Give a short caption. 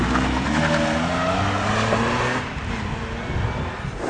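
Front-wheel-drive Toyota Yaris rally cars driven hard on a stage, one after another. Each engine climbs in pitch and drops back as the gears change.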